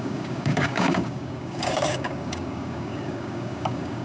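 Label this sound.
plate clinking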